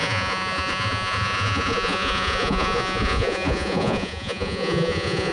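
Hydraulic rescue tool's pump running with a steady motor whine that starts suddenly. Its pitch drops as it comes under load about halfway through, with a few sharp cracks, then settles at a steady lower pitch.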